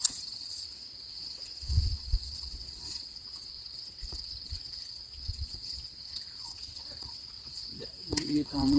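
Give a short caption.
Crickets chirping in a steady, continuous high trill.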